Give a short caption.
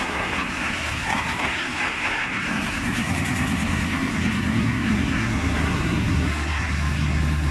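A 160 kW YMPJ 218 drum wood chipper running with a steady hum, with a dense rushing, rattling noise over it as a log is cut into chips.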